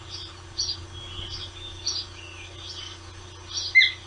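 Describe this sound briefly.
Ospreys chirping at the nest.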